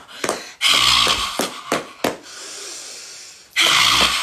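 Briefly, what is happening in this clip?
A woman's voice.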